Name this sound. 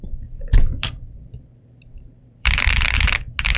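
mechanical keyboard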